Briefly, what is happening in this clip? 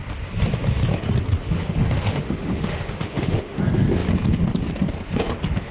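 Large urethane wheels of Powerslide three-wheeled inline skates rolling over rough pavement: an uneven low rumble broken by scattered sharp clicks as the wheels cross cracks and joints.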